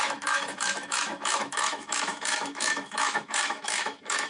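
Socket ratchet wrench clicking in quick, even strokes, about three a second, as it tightens the nuts on a case-splitting plate.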